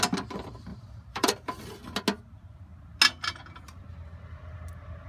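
Sharp metal clicks and clatter of an air conditioning compressor and its parts being handled, the loudest about three seconds in, over a steady low hum.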